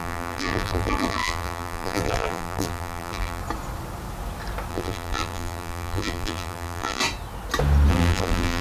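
Scattered sharp clicks and light knocks, about a dozen at uneven intervals. A low steady hum comes in near the end.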